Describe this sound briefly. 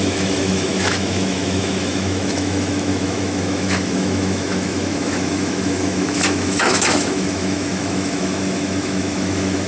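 Small air-cooled single-cylinder engine running steadily, belt-driving a high-volume sprayer pump, a constant mechanical drone. A few short, sharp noises break over it.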